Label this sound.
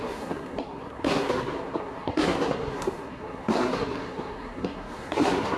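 fireworks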